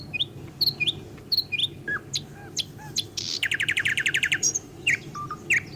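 Small birds chirping: scattered short chirps and whistles, with a fast trill of quickly repeated notes about three and a half seconds in, over a low steady hum.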